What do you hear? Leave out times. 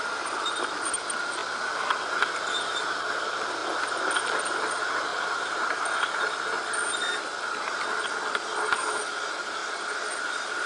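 LGB G-scale model streetcar running along garden-railway track: a steady whirr from its electric motor and gears, with wheels clicking now and then over the rail joints.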